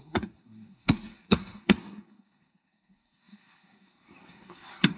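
Flatbread dough slapped back and forth between bare palms to stretch it into a round: four sharp slaps in the first two seconds, then a pause with a faint rustle and one more slap near the end.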